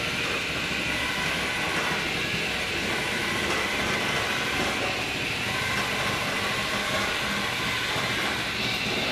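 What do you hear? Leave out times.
Traxster II tracked robot's electric drive motors and rubber tracks running on a hard floor, a steady whirring hiss.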